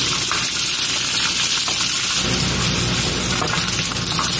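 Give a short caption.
Shallots, garlic and candlenuts sizzling as they fry in a large wok, stirred with a spatula that scrapes and taps against the pan a few times.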